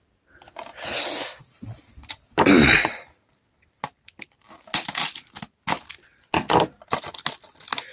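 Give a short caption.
Plastic shrink-wrap being torn and peeled off a DVD case: irregular crackling and tearing in short bursts.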